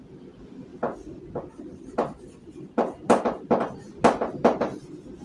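Chalk writing on a chalkboard: a run of short taps and scrapes, about nine strokes starting about half a second in, coming faster in the second half.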